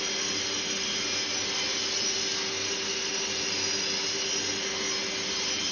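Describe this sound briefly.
Makita 15-amp 7-inch angle grinder grinding a concrete floor, with a Craftsman shop vacuum running alongside to pull up the dust: a steady, loud whine over a rushing noise.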